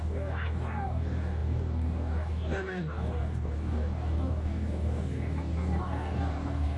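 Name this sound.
car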